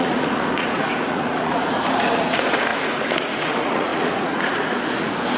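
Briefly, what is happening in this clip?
Ice hockey play in a rink: skate blades scraping on the ice, with several sharp clicks of sticks on the puck, over a steady hall noise.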